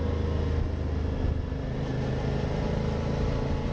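Motorcycle engine running at a steady road speed with wind rush, heard from a camera mounted on the moving bike; a steady low drone with no gear changes or revving.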